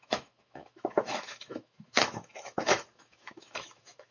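Cardboard advent calendar box being torn apart by hand: a run of short, irregular rips and crackles.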